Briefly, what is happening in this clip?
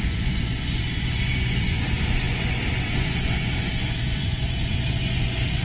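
Electric lift motor of an RV power bed running steadily with a low hum as it lowers the bed.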